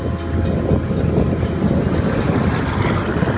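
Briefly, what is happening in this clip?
Railroad grade-crossing warning bell ringing in a rapid, even rhythm over wind rumble on the microphone.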